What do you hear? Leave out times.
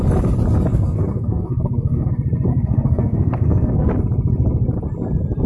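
A road vehicle's engine runs steadily on the move, a constant low drone mixed with road and wind noise.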